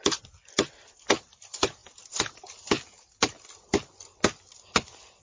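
SwissTech hatchet chopping through a branch about 2.5 inches thick: a steady run of sharp blows, about two a second.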